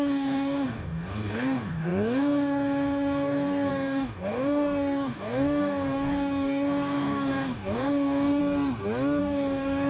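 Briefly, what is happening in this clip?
Mountain snowmobile engine revving hard under load in deep powder, held high at around 7,000 to 8,400 rpm. The pitch dips briefly and climbs back up again and again, each time the throttle is eased and reapplied.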